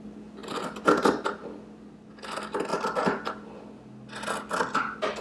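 Scissors cutting through woven cloth, blades snipping and shearing in three runs of strokes.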